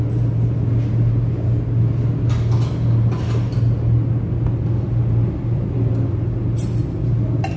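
A steady low machine hum, with a few short clicks around two and a half seconds in and again near the end.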